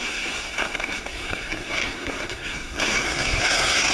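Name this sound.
snowboard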